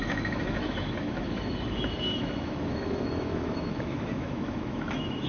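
Steady low rumbling background noise, with a couple of faint light clicks over it.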